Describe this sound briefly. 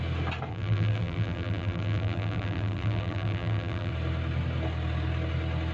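JCB backhoe loader's diesel engine running steadily while the backhoe arm digs and lifts wet sand out of a stream bed, heard close from the operator's cab.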